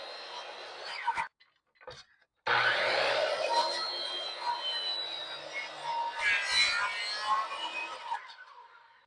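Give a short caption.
Makita circular saw cutting into a pine hip rafter in four separate passes. Each pass starts with the motor whining up to speed and fades out as it winds down, with short pauses between. The cuts notch out the rafter's bird's mouth.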